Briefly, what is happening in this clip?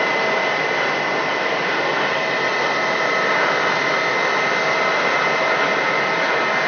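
Airbus A320's jet engines running at idle as the airliner taxis: a steady rushing whine carrying several steady tones, the strongest of them high-pitched.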